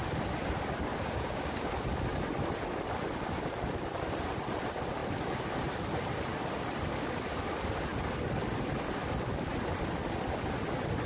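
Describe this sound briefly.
Sea surf breaking and washing over rocks at the water's edge: a steady rushing noise.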